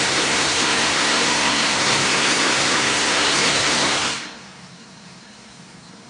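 Standing steam locomotive blowing off steam with a loud steady hiss, typical of the safety valves lifting, which cuts off sharply about four seconds in.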